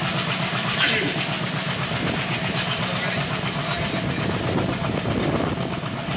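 ALCO diesel locomotive engine chugging under load as the train pulls away from a station, a fast even pulsing beat, heard from a coach with the rumble and clatter of the wheels on the rails underneath.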